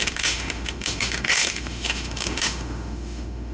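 Packaging being opened by hand: rustling and several sharp snaps and clicks, stopping about two and a half seconds in.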